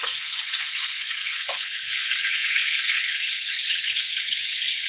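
Chicken thighs sizzling steadily as they sear skin side down in hot butter in a frying pan.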